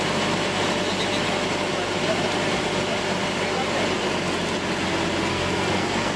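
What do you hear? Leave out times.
A truck engine running steadily at idle, with people talking around it.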